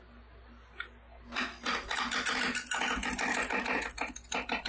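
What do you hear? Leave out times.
Two metal spatulas chopping and scraping golden-kiwi ice cream mixture on a steel cold plate, making rapid rattling clicks.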